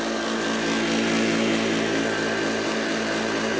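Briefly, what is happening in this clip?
Hoover Junior U1104 upright vacuum cleaner running steadily while pushed over carpet, a constant motor hum with a whine on top.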